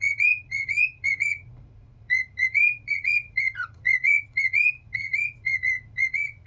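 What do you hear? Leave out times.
Cockatiel whistling a tune.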